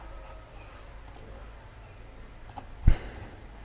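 A few faint computer mouse clicks as sketch curves are selected one at a time, with one louder, low thump about three seconds in.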